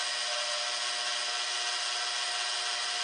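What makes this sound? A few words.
milling machine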